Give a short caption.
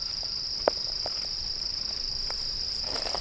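Insects droning steadily at a high pitch.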